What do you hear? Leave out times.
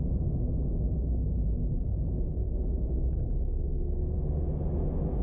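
Mazda MX-5 RF's four-cylinder engine and tyre noise heard from inside the cabin while driving, a steady low rumble whose pitch rises and falls slightly as the revs change.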